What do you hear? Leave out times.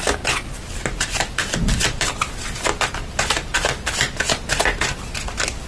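A deck of oracle cards being shuffled by hand: a faint, irregular run of card clicks.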